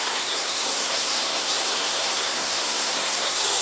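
Countryside ambience: a steady high-pitched insect drone over a low hiss, with a few faint bird chirps.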